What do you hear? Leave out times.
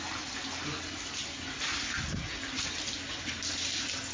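Water poured from a plastic scoop over a wet Siberian husky's back and splashing onto a concrete floor, in several separate pours.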